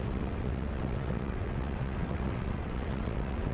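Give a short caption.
Polaris RZR XP 1000 side-by-side's twin-cylinder engine running steadily at cruising speed.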